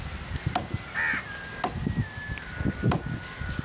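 Knife chopping into a large fish on a chopping block: four sharp knocks about a second apart. A short bird call sounds once, a little after a second in.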